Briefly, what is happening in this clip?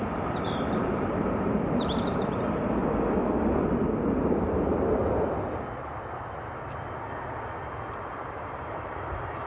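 Twin-engine jet airliner climbing out after takeoff.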